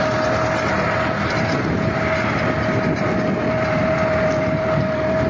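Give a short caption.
Massey Ferguson 385 tractor's diesel engine running steadily under load while it drives a rotavator (rotary tiller) churning through the soil, with a steady whine above the engine noise.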